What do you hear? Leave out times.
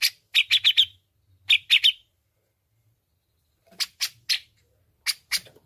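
Cucak jenggot (grey-cheeked bulbul) calling in rapid strings of sharp, chattering notes. It calls in several bursts with short pauses.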